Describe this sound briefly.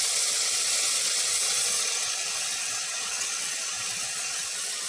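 Hot air rework station blowing a steady hiss of air onto the motherboard to reflow solder.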